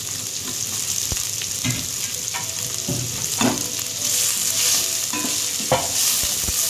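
Chopped onions sizzling in hot oil with ginger, garlic and green chillies in a stainless steel pan, freshly added for sautéing. A wooden spatula stirs them, scraping and knocking against the pan several times.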